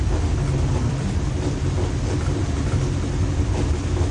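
Steady low motor hum with an even rush of moving air, the sound of a room air cooler's fan running.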